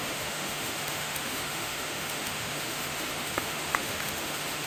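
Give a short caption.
Steady rain falling, a soft even hiss.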